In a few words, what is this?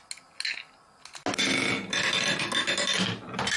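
marble run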